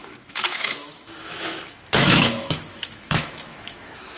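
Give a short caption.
BMX bike knocking and scraping against a concrete ledge: a series of sharp metallic clanks and knocks from the tyres and frame landing on and rolling off the concrete, with short scrapes.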